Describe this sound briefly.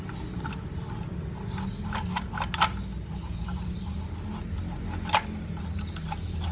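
Scattered clicks and taps of a tin Voltes V robot toy being handled as its head is fitted on, over a steady low hum.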